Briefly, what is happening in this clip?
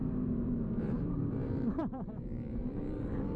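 Sport motorcycle engine heard from the rider's seat under way, running steadily at cruising speed with a rumble of wind and road.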